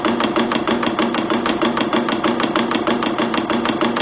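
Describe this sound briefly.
Giandesin AV1 automatic winding machine running, its spinning winding head making a fast, even clatter of clicks over a steady mechanical hum.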